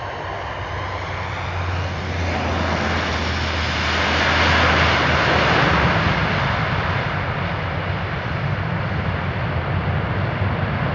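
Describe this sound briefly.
Dash 8 Q400 turboprop with Pratt & Whitney PW150A engines rolling out on the runway after touchdown.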